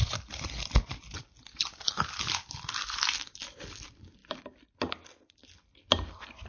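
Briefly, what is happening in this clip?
Close-miked eating: repeated crunching and chewing of rice wrapped in crisp roasted seaweed (gim) with soy-marinated crab, in a run of separate bites with small sharp clicks between them.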